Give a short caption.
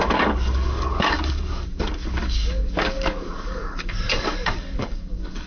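A person climbing a wooden stepladder: irregular knocks and creaks from feet and hands on the rungs.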